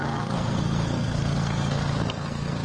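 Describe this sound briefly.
Walk-behind snow blower's small engine running steadily.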